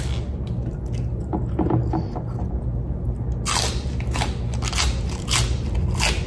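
Crisp romaine lettuce leaf being bitten and chewed: loud crunches about every half second, starting about three and a half seconds in, after a few faint crackles.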